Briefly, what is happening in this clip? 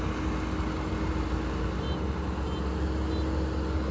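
Kubota ZR6130 combine harvester running as it cuts rice: a steady diesel-engine and machinery hum with a held droning tone.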